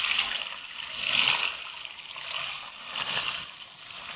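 Oil sizzling faintly as small tawilis fish deep-fry in a pan, a steady hiss that swells and eases a few times.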